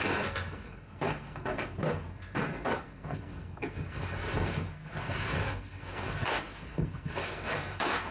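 Someone rummaging off-camera: a string of sharp knocks and clatters at irregular spacing with rustling between, typical of drawers and cupboard doors being opened and shut; the loudest knock comes near the end.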